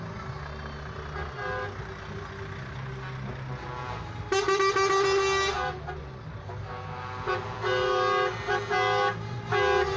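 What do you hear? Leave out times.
Trucks' diesel engines rumbling as they drive slowly past, with truck air horns sounding.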